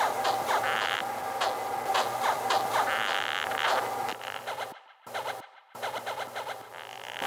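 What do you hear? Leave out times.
Techno track built from layered, slightly processed rhinoceros beetle sounds: dense clicking over a steady tone.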